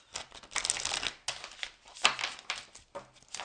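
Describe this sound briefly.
Tarot cards being shuffled by hand: a string of irregular papery rustles and light clicks as the cards slide and knock against each other.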